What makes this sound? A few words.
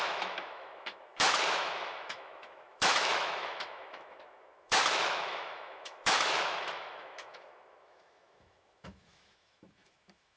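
pistol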